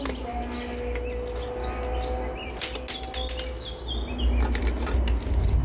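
A few sharp metallic clicks of steel pliers working rusty sheet steel, over a low steady hum, with short high chirps in the background. Louder handling noise comes near the end.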